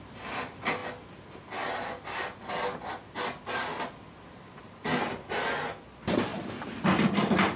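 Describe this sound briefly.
Irregular metallic clanks, clicks and knocks of a sheet-steel wheel-arch repair panel being handled, slotted into place and clamped with locking pliers.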